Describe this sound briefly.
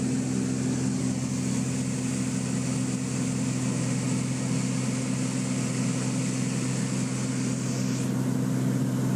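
Socata Rallye light aircraft's piston engine and propeller running steadily at climb power, heard from inside the cockpit.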